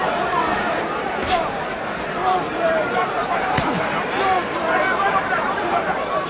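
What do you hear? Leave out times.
Large arena crowd shouting and calling out, many voices overlapping.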